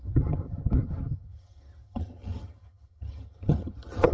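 Handling noise from a cardboard shipping box being picked up and moved close to the phone: a handful of dull thumps and knocks with rustling between them.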